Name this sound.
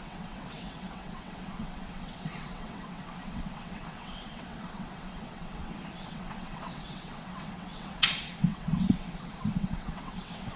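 chirping animal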